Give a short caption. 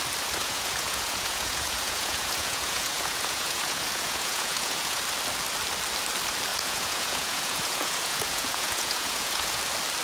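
Steady light rain falling on the forest's leaf litter and branches, a constant hiss with scattered sharp ticks of single drops landing close by.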